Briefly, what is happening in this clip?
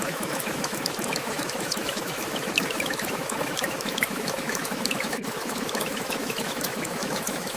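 Shower water running steadily, a continuous spray with many small splashing drips.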